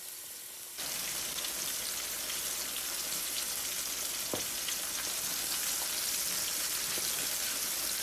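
Coated chicken pieces deep-frying in a pot of very hot oil: a dense, steady sizzle with scattered pops and crackles. It steps up in level about a second in, taking over from the lighter sizzle of garlic cloves in oil.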